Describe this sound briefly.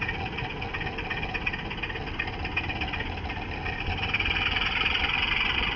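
Model railway locomotive running along the track, its small electric motor and gears whirring steadily.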